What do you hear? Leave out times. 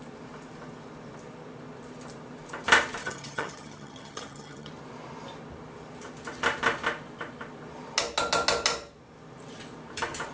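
Serving spoon scraping and clinking against a glass mixing bowl in several short bouts, scooping out a thick ground-beef filling.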